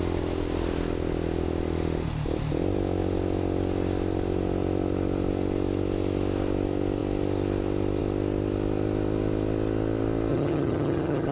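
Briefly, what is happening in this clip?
Yamaha R15 v2's single-cylinder engine running while the motorcycle is ridden.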